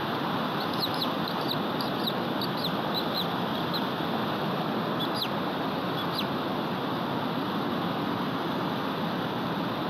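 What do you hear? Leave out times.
Short, high bird chirps come scattered singly and in small clusters over a steady background hiss.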